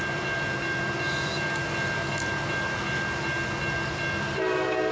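Low steady rumble of an approaching train with a few faint steady tones above it. About four and a half seconds in, a locomotive air horn starts blowing loudly and holds.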